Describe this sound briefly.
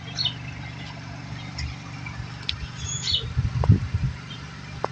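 Steady low rumble of a car's engine running.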